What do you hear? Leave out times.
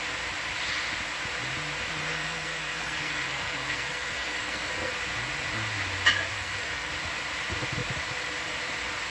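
Steady electrical hum and hiss of control-room equipment, with a few faint clicks scattered through it.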